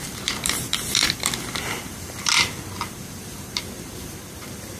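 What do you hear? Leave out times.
Hand-built Lego candy dispenser being cycled by hand.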